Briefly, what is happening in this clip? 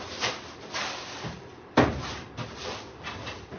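Metal wire dog-pen panels rattling and knocking as they are handled.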